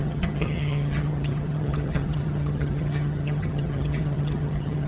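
A child quietly eating spaghetti, slurping noodles and chewing with small scattered mouth clicks, over a steady low hum.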